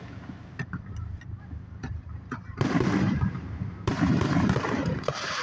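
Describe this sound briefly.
Aerial fireworks shells bursting.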